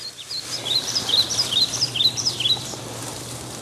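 A songbird chirping a quick series of short high notes, about three a second, from about half a second in to near the three-second mark. Beneath it, a faint rustle of dry fallen leaves being scooped up by hand.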